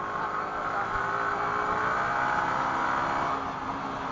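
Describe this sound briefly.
Yamaha R15 V3's single-cylinder engine accelerating hard under way.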